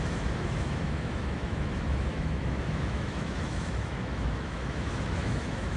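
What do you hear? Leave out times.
Rough sea breaking against concrete breakwater blocks.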